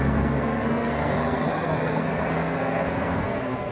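Motor vehicle engine idling steadily, a low even hum.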